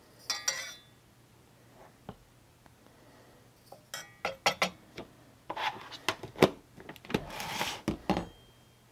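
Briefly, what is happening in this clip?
Metal spoon scooping ground coffee from a coffee can and tapping it into a stainless-steel Stanley pour-over filter: scattered clinks and scrapes in several short spells.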